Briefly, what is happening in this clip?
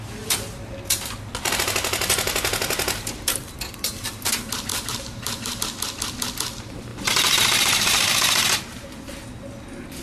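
Airsoft rifles firing, in quick runs of single shots and rapid full-auto bursts.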